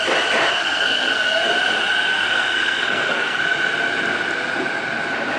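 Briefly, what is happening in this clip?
Electric train accelerating away under a Mitsubishi two-level IGBT VVVF inverter.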